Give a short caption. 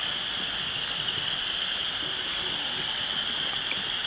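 Steady, high-pitched chorus of night insects, with a few faint clicks.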